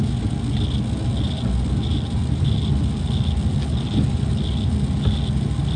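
Pen writing on paper: faint short scratchy strokes repeating in quick spurts, over a low steady room hum.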